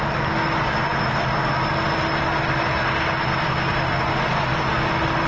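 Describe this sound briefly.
Diesel locomotives of a long freight train approaching, their engines a steady low drone that grows steadily louder.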